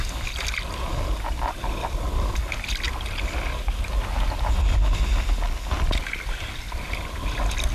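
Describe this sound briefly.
Paddleboarding heard from a camera mounted on the board: a low wind rumble on the microphone, with water lapping and paddle strokes as the board moves.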